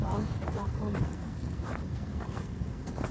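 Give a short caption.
A few short voice sounds over a steady low outdoor rumble on a handheld phone's microphone.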